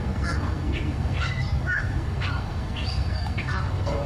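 Birds calling, a string of short harsh calls about twice a second, over a steady low rumble.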